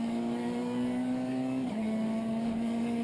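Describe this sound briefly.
Citroën C2 R2 Max rally car's four-cylinder engine, heard from inside the cabin, running hard at high revs on a stage. Its pitch dips briefly and steps between levels several times through gear changes and lifts, over steady road and tyre noise.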